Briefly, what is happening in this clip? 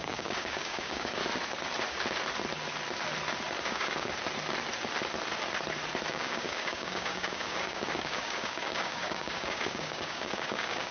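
Steady rain falling on palm fronds and foliage: an even, dense patter of drops.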